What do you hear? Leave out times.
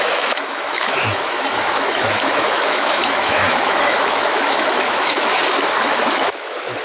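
Shallow stream running over rocks: a steady rush of water noise, its tone and level shifting abruptly a few times.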